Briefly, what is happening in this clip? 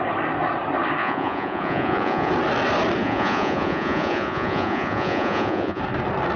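Fighter jet flying a display: loud, continuous jet engine noise with a whine that slowly shifts in pitch.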